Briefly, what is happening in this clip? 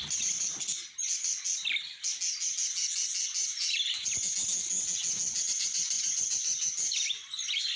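A flock of caged yellow parakeets chirping and chattering without pause.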